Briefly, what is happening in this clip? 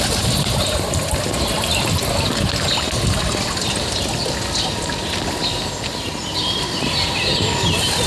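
Pigeons flapping their wings as they fly up and past, with a few short sharp flaps. Small birds chirp now and then.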